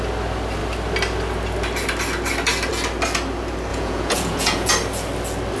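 Scattered light metal clicks and taps from hand tools and an aluminium installation fixture being fitted to the rear cover of a cast-iron LS engine block, a few sharper clicks near the end.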